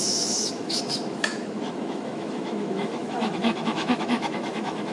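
Quick rhythmic panting breaths, several a second, starting about three seconds in, after a short hiss and a few light clicks near the start.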